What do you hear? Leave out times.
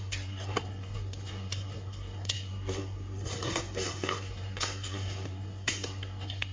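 Wooden chopsticks clicking and tapping irregularly against a bowl and a plastic cup while picking apart a braised fish head, with soft eating sounds, over a steady low hum.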